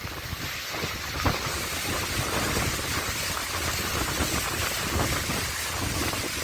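Wind buffeting the microphone, with the wash of surf breaking on the shore behind it.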